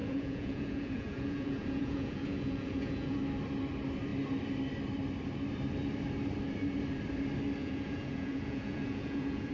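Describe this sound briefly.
Freight train of container wagons rolling past close by: a steady, even rumble of steel wheels on rail with a constant low hum running through it.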